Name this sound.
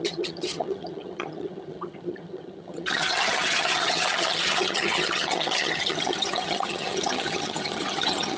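pouring water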